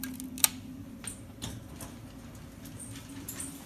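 Elevator hall-call button pressed, then a few sharp clicks and knocks as the car is boarded, over a steady low hum. The loudest click comes about half a second in.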